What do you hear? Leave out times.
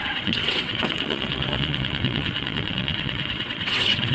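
A boat engine idling steadily, a fast even mechanical patter, with scattered knocks and clicks from gear being handled on deck.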